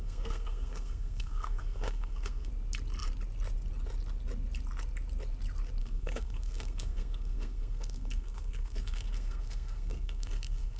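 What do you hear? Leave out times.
Close-miked eating sounds: slurping and chewing rice noodles by hand.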